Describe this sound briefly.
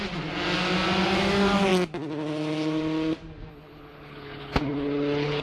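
Rally car engines at full throttle, revving up through the gears, with sudden breaks at each gear change and lift of the throttle. The engine note rises and falls loudly several times.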